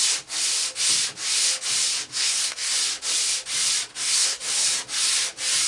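Fine-grit sandpaper rubbed by hand over urethane-coated wood veneer in long back-and-forth strokes, about two a second: a light scuff-sanding between coats of urethane.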